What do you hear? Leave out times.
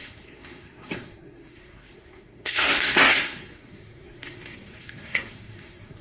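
Handling noise of a paper-plate leaf being pressed onto the top of a plastic pipe: scattered small clicks and taps of paper and plastic.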